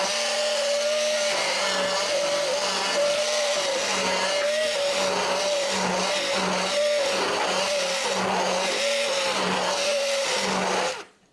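Electric blender running at speed, whipping eggs and oil into mayonnaise in the final blending: a steady high motor whine over a lower hum that swells and fades rhythmically. It cuts off abruptly near the end.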